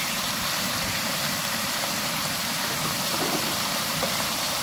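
Stir-fried lettuce stems (gungchae) sizzling steadily in chili oil in a frying pan, just after liquid seasonings have been added.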